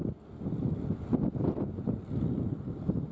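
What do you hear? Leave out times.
Wind buffeting the microphone in an uneven low rumble, over the wash of breaking surf.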